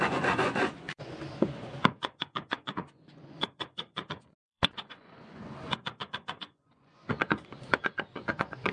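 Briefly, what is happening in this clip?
Hand saw cutting a notch across a wooden bar, with quick back-and-forth strokes.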